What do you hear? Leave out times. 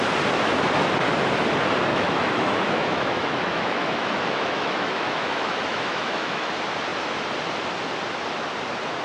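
Ocean surf breaking and washing up a sandy beach, swelling and fading.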